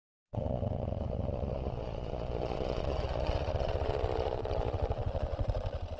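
Honda Foreman ATV on snow tracks, its single-cylinder four-stroke engine running with an even low pulse as it drives up and passes close by. The sound cuts in suddenly about half a second in and fades away at the very end.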